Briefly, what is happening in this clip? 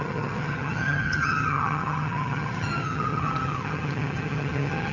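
Young Persian kitten mewing repeatedly: about six short, high cries that arch up and fall away, over a steady low hum.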